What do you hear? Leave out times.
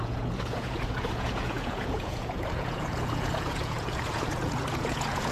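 Steady rush of river water splashing around a landing net held in the current while a salmon is netted.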